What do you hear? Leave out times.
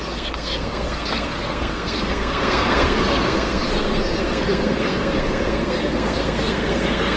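Outdoor ambience: a steady low rumble and hiss that swells gently.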